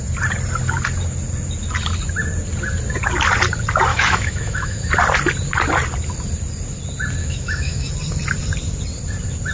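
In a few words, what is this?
water splashing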